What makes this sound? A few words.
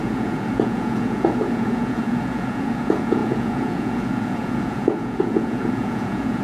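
fireworks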